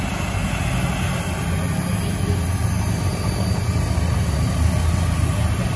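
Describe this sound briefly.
Street traffic: motor scooters and cars driving past with a steady engine rumble.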